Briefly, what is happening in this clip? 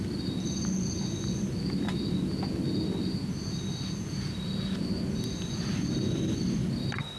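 Crickets chirping in repeated pulsed trills over a low rumbling background noise.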